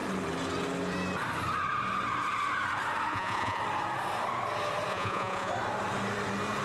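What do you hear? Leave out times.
Banger racing cars' engines running hard on a short oval.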